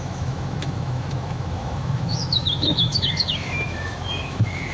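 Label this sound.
bird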